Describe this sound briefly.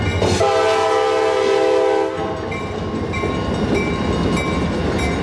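Horn of a freight train led by an EMD SD40-2 diesel locomotive, sounding four blasts of several notes at once. The third blast is short and the last is the longest, the pattern of a grade-crossing warning. Under and after the blasts.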